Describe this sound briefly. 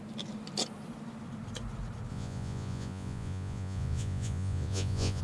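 Kitchen knife scraping the skin of a scaleless catfish on concrete, with scattered sharp clicks of the blade.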